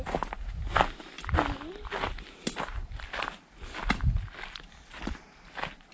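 Footsteps on a dry, grassy dirt footpath, walking at a steady pace of about two steps a second, with a short murmur of voice about one and a half seconds in.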